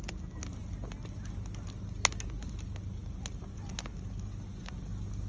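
Split logs burning in a stainless-steel fire pit, giving off scattered sharp crackles and pops, irregular and a few per second, with one louder pop about two seconds in. Under them runs a steady low rumble.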